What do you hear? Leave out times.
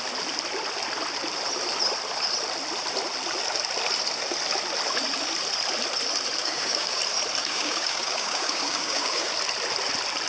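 Shallow stream running over river stones, a continuous steady flow with a high-pitched hiss over it.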